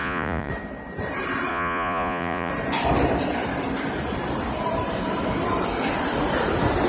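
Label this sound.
subway train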